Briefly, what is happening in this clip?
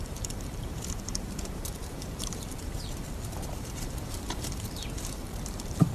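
Wood pigeons' wings flapping in a few short flurries at a seed tray.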